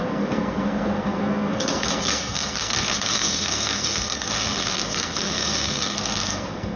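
MIG welder arc crackling and hissing as a bead is run on a steel exhaust pipe joint, starting about one and a half seconds in and stopping about six and a half seconds in. A steady low hum lies under it throughout.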